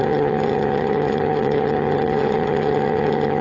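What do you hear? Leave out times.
Powered parachute's engine and propeller running steadily in cruising flight: a constant drone that holds one pitch throughout.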